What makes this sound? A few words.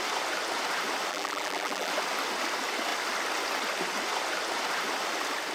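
water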